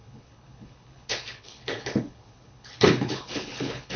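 Handling noise from linen fabric on a table: short rustles and soft knocks as the cloth is smoothed by hand and a ruler and tape measure are moved aside, sparse at first with a louder cluster about three seconds in.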